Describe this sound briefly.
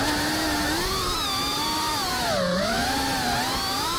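Brushless motors and propellers of a GEPRC Cinelog 35 FPV drone whining, the pitch rising and falling constantly with the throttle.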